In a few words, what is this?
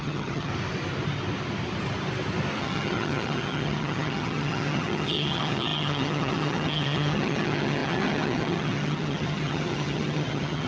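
road traffic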